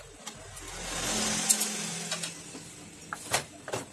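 A motor vehicle driving past: its sound swells to a peak about one and a half seconds in and then fades, its engine note dropping slightly in pitch. A few sharp metal clicks near the end come from parts and a screwdriver being handled on the copier's frame.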